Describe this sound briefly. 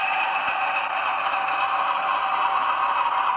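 Model diesel locomotive's DCC sound decoder playing a diesel engine running, through the model's small onboard speaker, with a steady whine over the rattle of the model moving along the track.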